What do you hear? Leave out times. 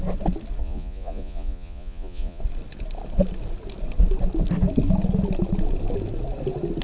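Muffled underwater sound picked up through a camera's waterproof housing: water gurgling and sloshing around the submerged camera.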